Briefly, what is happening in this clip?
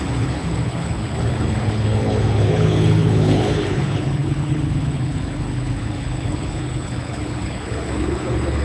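Steady low mechanical rumble of bakery machinery, with indistinct voices mixed in and a few faint clicks.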